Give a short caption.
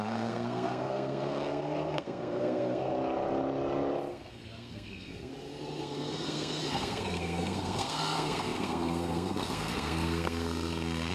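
Rally cars' engines revving hard as they pass on the special stage, pitch climbing and dropping again and again through gear changes and lifts.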